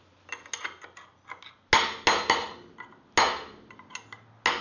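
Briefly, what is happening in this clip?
Ball-peen hammer tapping at a stick-welded steel bracket to knock off weld spatter beads: about ten sharp, irregularly spaced metal-on-metal strikes, each ringing briefly.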